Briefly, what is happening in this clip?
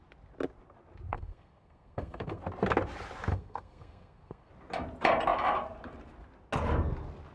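Excavator air filter element and its housing being handled: a series of knocks and thunks.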